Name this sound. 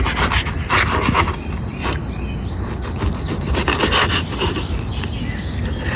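knife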